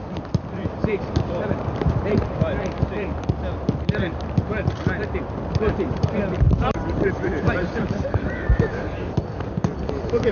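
Footballs being kicked on a grass training pitch: sharp thuds at irregular intervals, over indistinct players' voices calling out.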